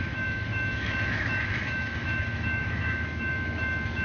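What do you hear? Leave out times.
Amtrak passenger train's baggage and double-deck Superliner cars rolling past, a steady rumble of steel wheels on rail with scattered clicks as wheels cross rail joints. A steady high-pitched tone rings over it throughout.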